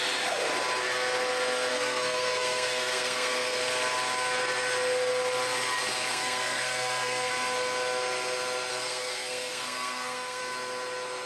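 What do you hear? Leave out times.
Milling spindle on a robot arm cutting marble under water coolant spray: a steady whine of several pitched tones over a gritty hiss.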